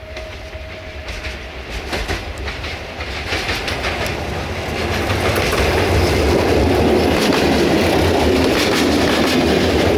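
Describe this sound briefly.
TFC VT614 diesel multiple unit approaching and passing close by, its wheels clattering over the rail joints.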